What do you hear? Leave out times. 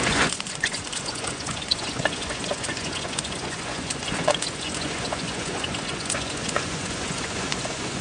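Rain falling in a steady, even hiss.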